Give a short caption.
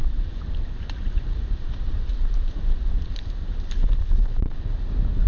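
Wind buffeting the microphone, a loud steady low rumble.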